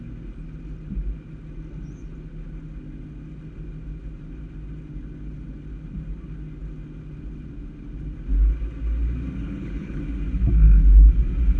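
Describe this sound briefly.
A vehicle running along a street, with its engine note rising and falling now and then under a heavy rumble of wind on the microphone.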